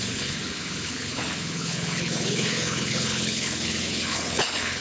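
A motor or engine running steadily with an even pulsing hum, and one sharp knock near the end.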